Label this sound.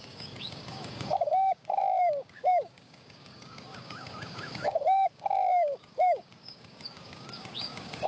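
dove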